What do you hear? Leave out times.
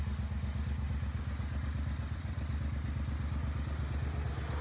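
Triumph Thruxton R 1200's 1200 cc parallel-twin engine idling steadily, a deep even exhaust note with no revs.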